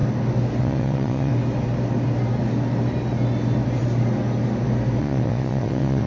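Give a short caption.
Steady low hum of refrigeration equipment running: glass-door drink coolers and an ice merchandiser, with a few faint ticks.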